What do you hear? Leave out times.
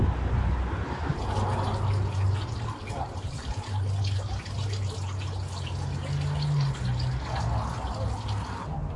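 Water dripping and trickling over a low steady hum.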